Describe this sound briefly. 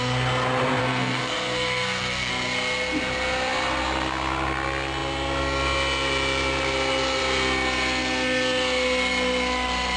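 Vibe 90 radio-controlled model helicopter in flight, its engine and rotor whine gliding up and down in pitch as it manoeuvres, with a couple of louder swells as it passes near.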